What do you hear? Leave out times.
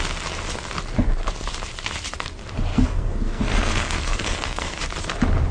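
Crumbled gym chalk scooped by hand and poured back through the fingers: a soft sifting hiss that swells in repeated waves, dotted with small crunches and crackles of breaking chunks.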